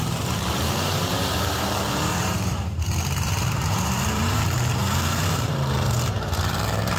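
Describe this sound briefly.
Several full-size pickup truck engines revving hard during a demolition derby, their pitch rising and falling over and over as the trucks accelerate and ram one another.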